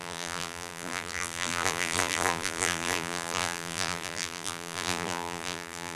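A dog licking at a bowl of soup: a quick, irregular run of small wet clicks and smacks, thickest from about one to three seconds in.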